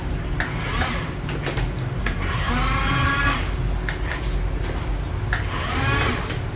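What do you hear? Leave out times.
Electric motors of a remote-control toy excavator whining, rising and falling in pitch in short runs as the boom, arm and turntable move. A few sharp knocks from toy cars being struck and tipped over.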